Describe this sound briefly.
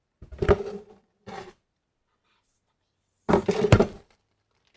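Irregular knocks and thumps close to the microphone, some single and some in quick clusters, with short silences between them.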